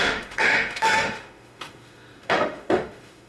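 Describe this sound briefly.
A wooden pulley being knocked onto its shaft.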